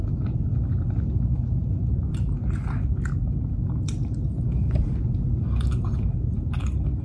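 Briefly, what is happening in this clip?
Close-up chewing of a mouthful of shrimp in balado chilli sauce: irregular soft wet mouth clicks and smacks, over a steady low hum.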